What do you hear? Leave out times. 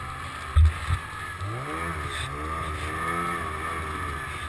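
Snowmobile engine running while riding over tracked snow, its pitch rising and falling with the throttle.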